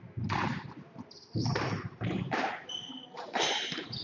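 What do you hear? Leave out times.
Squash rally.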